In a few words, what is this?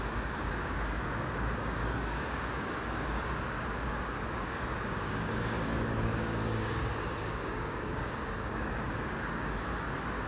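road traffic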